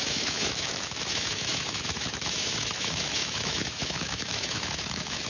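Ground fountain firework hissing as it sprays sparks, with a dense run of small crackling pops.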